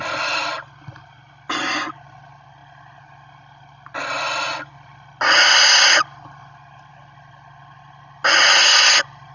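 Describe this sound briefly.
Barn owl nestlings giving their harsh, snore-like hissing begging calls.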